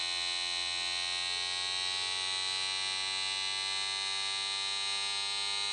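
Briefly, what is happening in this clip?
Homemade mini air raid siren built from a VCR head drum, rim-driven by a motor, sounding a shrill wail.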